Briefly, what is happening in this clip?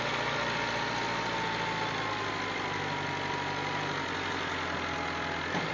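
Massey Ferguson 385 tractor's four-cylinder diesel engine running hard under a heavy load, pulling an overloaded sugarcane trolley.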